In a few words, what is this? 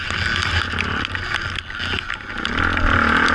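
motorcycle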